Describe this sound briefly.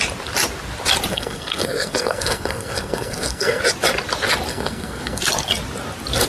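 Close-miked eating sounds of someone chewing dumplings from rice-cake dumpling soup, with wet smacking clicks throughout.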